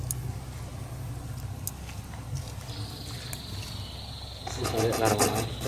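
A few faint scissor snips as hair is cut, over a low steady rumble. About halfway through, a high steady insect drone sets in, and near the end a man's voice sounds briefly.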